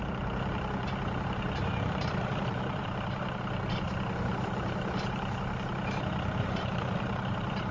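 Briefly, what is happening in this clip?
An engine running steadily at idle, an even drone that does not change, with faint light ticks scattered through it.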